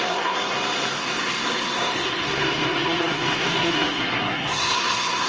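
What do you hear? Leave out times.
Stationary woodworking machine running steadily and cutting a rough hardwood board.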